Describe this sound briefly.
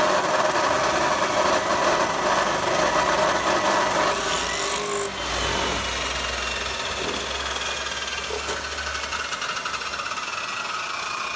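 Abrasive chop saw with a 14-inch red Saitej metal-cutting wheel grinding steadily through a solid round steel bar.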